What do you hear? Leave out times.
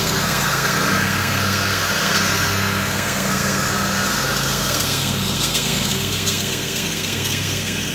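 Toro TimeCutter zero-turn mower's engine running steadily as the mower drives across the lawn towing a tow-behind spike aerator.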